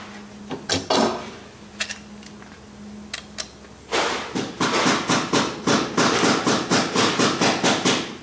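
A one-handed bar clamp's trigger being pumped over and over, ratcheting the jaw along the bar in a steady series of short clicking strokes, about three a second for some four seconds. Before that, one sharp knock of the wooden strip being handled about a second in.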